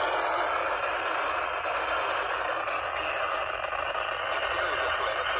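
Steady hiss of static from a handheld radio's small speaker, with no voice coming through.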